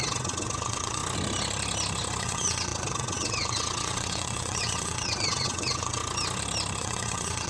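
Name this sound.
tractor engine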